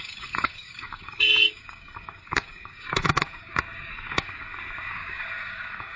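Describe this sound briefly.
Royal Enfield single-cylinder motorcycle riding over a rough, rocky dirt track close alongside a lorry.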